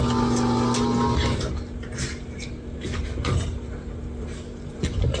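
Metal cooking utensils stirring macaroni salad in a stainless-steel stockpot, with scattered soft clicks and knocks against the pot. A steady hum with a few held tones runs underneath and stops about one and a half seconds in.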